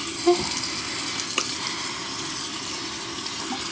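Water running steadily from a bathroom sink tap while hands are washed under it, with a couple of small clicks.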